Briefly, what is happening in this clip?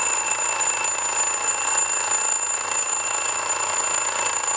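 Twin-bell alarm clock ringing.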